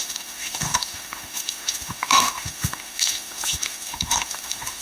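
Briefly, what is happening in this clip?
A seven-month-old Hamiltonstövare hound chewing and biting a raw chicken leg quarter, thawed and softened with boiling water: irregular sharp clicks and snaps of teeth on meat.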